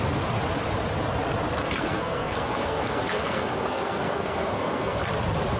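Steady wash of water along the shoreline, with a few light clicks scattered through the middle.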